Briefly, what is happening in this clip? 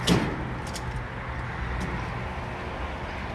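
Petrol pump dispensing fuel into a car: a steady low hum.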